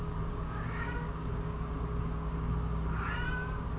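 A house cat meowing twice, faintly: a short call about a second in and a longer one near the end, each rising in pitch. A steady low hum runs underneath.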